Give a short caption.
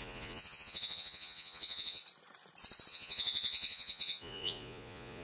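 Small songbird singing: a few short rising whistles.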